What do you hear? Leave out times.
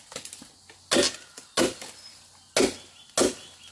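Machete chopping at a felled bamboo pole: sharp single knocks in irregular runs of quick strikes, over twenty in all, with two longer pauses.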